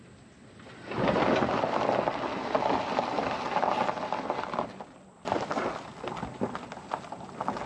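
Gravel crunching and popping under the tyres of a small pickup truck as it rolls slowly forward across a gravel drive, starting faint and growing loud about a second in.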